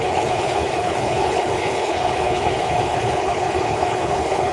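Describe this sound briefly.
Homemade small propane forge's burner running, a steady rushing noise with a low rumble that holds unchanged throughout.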